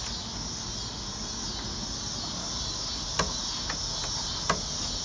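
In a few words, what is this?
insects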